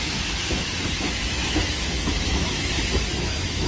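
West Coast Railways passenger coaches rolling slowly past a platform: a steady low rumble of wheels on the rails, with a couple of sharp clicks, over a constant hiss.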